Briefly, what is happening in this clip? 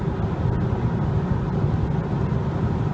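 Steady low road and engine rumble heard inside the cabin of a car driving along a dual carriageway.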